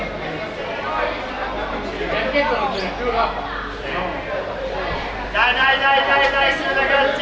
Mercato ortofrutticolo coperto, Piazza della Repubblica, Torino TO, Italie - Turin - Marché couvert aux poissons
Turin - Italie
Ambiance au marché couvert aux poissons